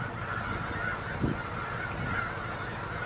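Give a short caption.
A huge flock of snow geese calling all at once, a dense, steady din of overlapping honks.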